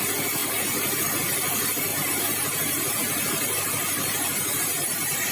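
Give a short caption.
Sawmill band saw running and cutting bengkirai hardwood timber fed on a rail carriage.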